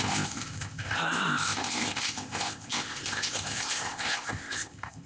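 Clicks, knocks and rattles of plastic parts and wiring being handled and pulled inside a CRT television's chassis.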